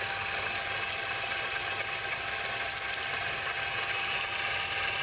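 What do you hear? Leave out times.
Homemade brushless motor belt-driving a small water pump, running at steady speed with a constant whine. Water jets from the pump's outlet and splashes into a metal basin.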